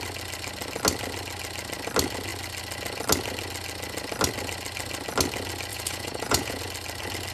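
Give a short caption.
Scale-model Coles hit-and-miss engine running.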